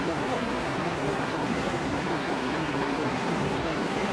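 Steady wash of ocean surf breaking on the shore.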